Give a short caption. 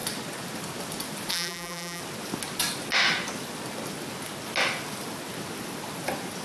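Knife cutting on a chopping board.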